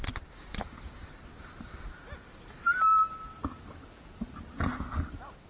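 Mountain bike rolling slowly over dirt: scattered clicks and rattles as it rides over bumps, with a short high-pitched squeal and a quick run of ticks a little over two and a half seconds in.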